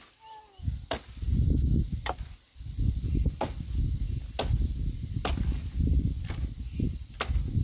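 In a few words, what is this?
chopping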